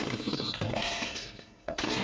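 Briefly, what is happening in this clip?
Strings of rapid gunshots in quick succession, broken by a few short pauses, with high ringing pings from struck steel targets after some of the shots.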